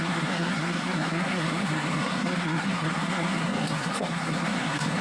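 Steady fan whir of a Power Air Fryer XL cooking. A plastic rice paddle stirs mashed potatoes in a rice cooker's metal pot, giving a few light clicks and a brief squeak about three and a half seconds in.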